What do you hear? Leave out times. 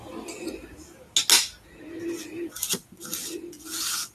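Textured Floral thin metal cutting dies and cardstock being handled and positioned by hand: light rustling of paper and small metallic clicks.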